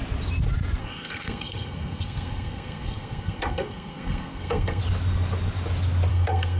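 A handful of sharp metal clicks and taps from pliers and a small drive gear being handled and fitted onto a lawn mower's wheel drive assembly, with a low hum underneath from about four and a half seconds in.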